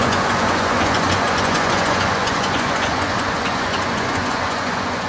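An HO-scale model freight train of reefer cars running past on its track, with a steady rolling rumble and light clicking of wheels over rail joints. It fades as the last cars and the caboose go into a tunnel.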